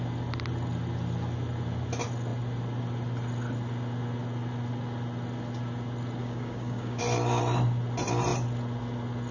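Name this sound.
microwave oven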